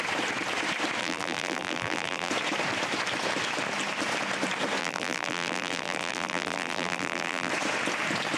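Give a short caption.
Audience applauding steadily after a concert.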